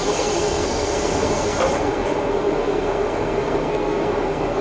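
Kiha 11 diesel railcar idling, heard from inside the car as a steady hum. A hiss of air for about two seconds ends in a single thud about two seconds in, as the sliding doors close.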